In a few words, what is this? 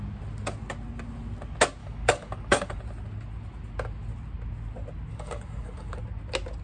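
dryer vent hood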